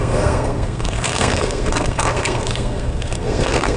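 Paper rustling and crinkling as sheets of craft paper are handled, in several short, faint spells.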